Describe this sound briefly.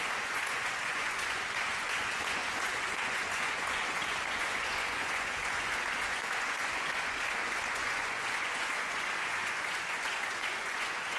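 Concert-hall audience applauding, a dense steady clapping that slowly dies down.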